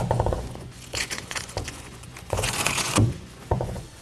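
Hood bra's nylon strap being pulled tight through its buckle and the vinyl cover handled on the hood: several bursts of rustling and scraping, with a short click near the end.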